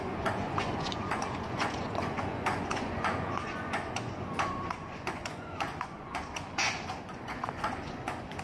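Table tennis rally: the plastic ball clicking off the paddles and the table in a quick, uneven run of sharp clicks, a few a second, over steady background noise.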